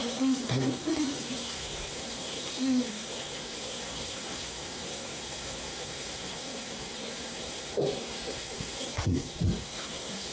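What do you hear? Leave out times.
Bathroom tap running steadily into a sink while children brush their teeth.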